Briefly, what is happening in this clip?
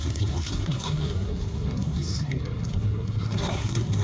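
River water trickling and splashing over a steady low rumble.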